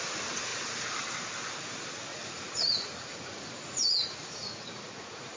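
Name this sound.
bird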